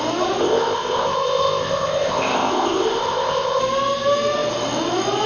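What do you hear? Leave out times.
Simplex voice evacuation system's slow whoop alert tone, sounding from building speakers for an evacuation.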